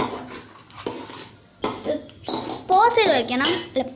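A metal spatula knocking and scraping against a steel kadai as its frothy contents are stirred, a few short knocks in the first half; a child's voice speaking loudly in the second half is the loudest sound.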